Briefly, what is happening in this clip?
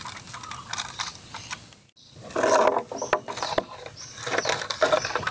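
Small birds chirping over a quiet background, with a few knocks against the wooden boat. Later, a plastic bag of shrimp crinkles and rustles in loud stretches as it is handled.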